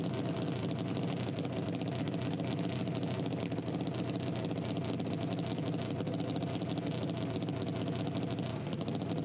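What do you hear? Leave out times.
Junior dragster's single-cylinder engine idling steadily at the starting line.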